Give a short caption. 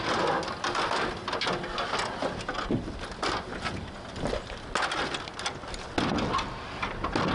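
A stepladder being handled and set up against wooden wall framing: irregular knocks and clatters of wood and ladder.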